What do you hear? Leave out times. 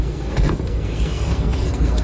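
Low, steady rumble inside a car's cabin, with a few faint clicks and rustles.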